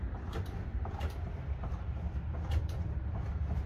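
Inside the cab of a 1970 Chevrolet step van with the truck running: a steady low rumble with sharp clicks and rattles over it.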